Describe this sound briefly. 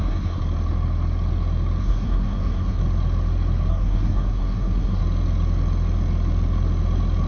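Diesel engine of a motor grader running as the machine grades a gravel road base at slow speed, heard from some distance. The low rumble rises and falls in level several times.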